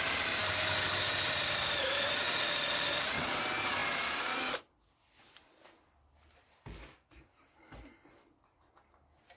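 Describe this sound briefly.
Cordless drill boring into a softwood timber rail.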